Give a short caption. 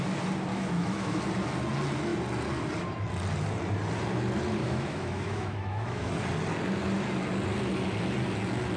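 Demolition derby cars' engines running loud and revving unevenly, their pitch wandering up and down throughout.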